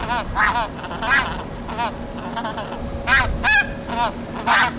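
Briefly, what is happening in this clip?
A flock of snow geese calling: many short, high, overlapping honks coming thick and fast, some loud and close, others fainter.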